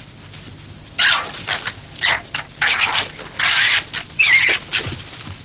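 Red foxes fighting: a string of short, harsh, raspy screeches and yelps starts about a second in and runs for about four seconds.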